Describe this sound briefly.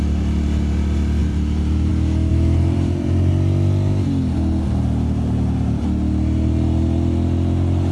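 2001 Ducati Monster M600's air-cooled L-twin engine running under way, its pitch climbing with the throttle and dropping sharply several times at gear changes and roll-offs.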